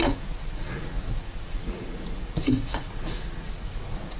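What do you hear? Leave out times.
Plastic set square being set down and slid across drawing paper, with scattered sharp clicks as it is repositioned and a few pencil strokes along its edge.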